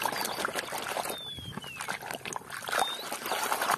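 Muddy water sloshing and splashing in a plastic tub as a toy truck is swished and scrubbed through it by hand.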